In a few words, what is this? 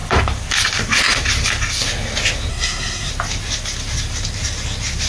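hand tool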